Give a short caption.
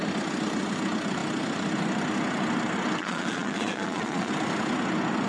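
Steady hum of idling vehicle engines.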